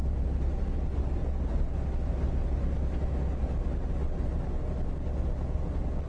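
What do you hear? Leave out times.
Semi truck cruising at highway speed, heard from inside the cab: a steady, loud low drone of engine and road noise with no change.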